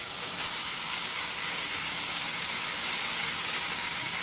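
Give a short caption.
Band sawmill blade cutting through a teak log, a steady dense mechanical noise that holds without a break.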